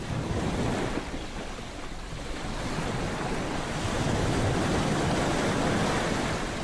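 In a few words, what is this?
ocean waves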